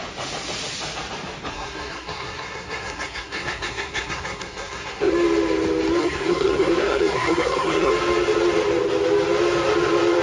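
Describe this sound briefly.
Passenger cars of a narrow-gauge steam train rolling past with light wheel clatter on the rails.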